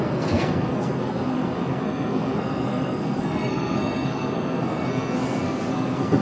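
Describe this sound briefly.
Steady running hum of the Linimo maglev train heard from inside the car.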